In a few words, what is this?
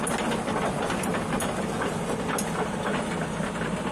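excavator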